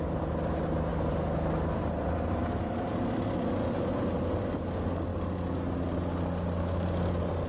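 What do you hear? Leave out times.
Volvo Penta D9-575 inline-six marine diesel of a Yamaha DY48H running steadily under way at speed, over the rush of water from the hull and wake.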